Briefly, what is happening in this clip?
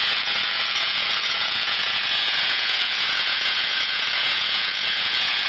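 Tesla coil firing continuously, its purple spark streamers from the spherical top load making a loud, steady buzz with no let-up.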